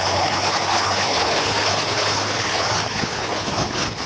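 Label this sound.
motorbike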